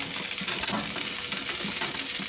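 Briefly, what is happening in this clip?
Hot food sizzling with a steady hiss. Several sharp clicks and knocks come as the metal rack of a fish grill is handled.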